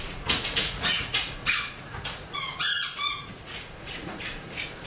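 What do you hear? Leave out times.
A squeaky rubber dog toy squeaks again and again as a puppy chews and tugs it. The squeaks are short and high-pitched and bend in pitch, often coming in quick runs of several.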